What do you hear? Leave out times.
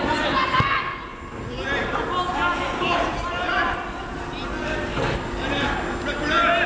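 Voices calling out across an open football pitch during play, over a steady low rumble.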